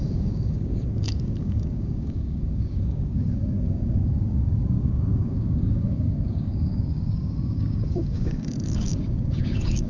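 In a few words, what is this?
wind noise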